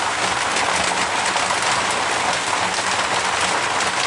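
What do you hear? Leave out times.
Rain falling on an asbestos-cement (fibre-cement) roof, heard from inside beneath it: a steady, dense patter of drops that keeps up without a break.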